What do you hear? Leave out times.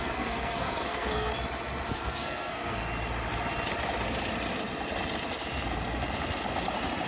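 Diesel engines of a dump truck and small crawler bulldozers running.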